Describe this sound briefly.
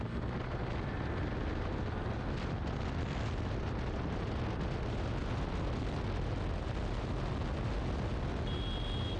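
Yamaha R15 V3 motorcycle's 155 cc single-cylinder engine pulling hard as the bike accelerates up through the gears to fifth, under heavy wind rush on the microphone.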